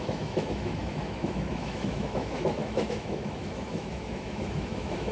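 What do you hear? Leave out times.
Moving passenger train coach heard through its open doorway: a steady rumble of wheels on the rails, with the clickety-clack of rail joints and rattling of the coach.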